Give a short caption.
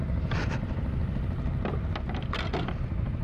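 A steady low rumble of wind on the microphone.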